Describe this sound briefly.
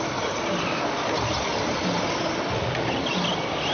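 Radio-controlled off-road model cars running on a dirt track, over the steady noise of a busy hall, with a few faint short whines and a brief click.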